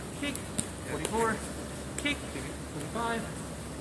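Indistinct voices calling out at a distance, three short calls about a second apart, children's voices.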